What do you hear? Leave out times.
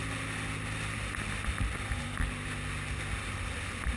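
Motorcycle engine running under way on a wet road, mixed with wind rush and tyre hiss; the engine note drops and rises several times with throttle and gear changes.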